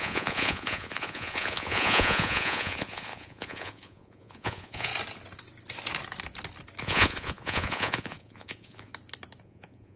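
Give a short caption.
Plastic bag crinkling as green broad beans.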